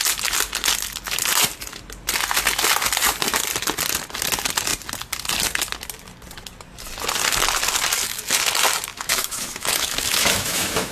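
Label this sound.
card pack wrapper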